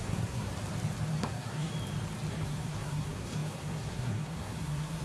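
Meat sizzling steadily on a Korean barbecue grill plate, a constant crackling hiss over a low steady hum.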